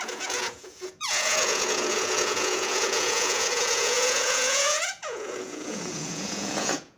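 Air squealing out through the stretched neck of an inflated latex party balloon as it is let down by hand, in three long stretches with two short breaks; it stops near the end as the balloon is nearly empty.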